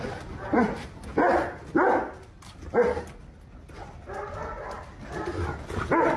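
An animal giving several short, loud bark-like calls with gaps between them. The loudest come in the first three seconds, and another follows near the end.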